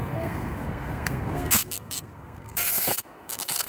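Short scraping, rasping noise bursts from a hooked fish being reeled in and landed on a light rod, coming thick from about two seconds in, over a low steady background.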